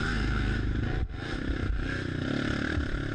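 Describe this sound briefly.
Racing ATV engine revving up and down under hard throttle, its pitch rising and falling and cutting off sharply a few times, with clattering and scraping from the machine running over rough trail.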